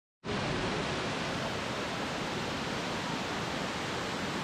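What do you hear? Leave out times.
Waterfall cascading down a steep, stepped rock face, a steady, loud rush of falling water.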